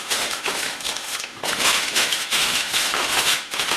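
Aluminum foil crinkling and crackling irregularly as it is folded over and pressed flat into tight seams by hand.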